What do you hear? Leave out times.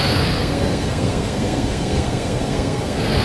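Steady rushing of a mountain stream's waterfall, running high and swollen after a typhoon: a loud, deep, even rush of falling water.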